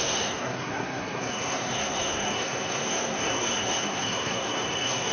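High-pressure 350-bar air compressor running: a steady loud rush with several high, steady whining tones on top. The highest whine drops out for about a second near the start, then returns.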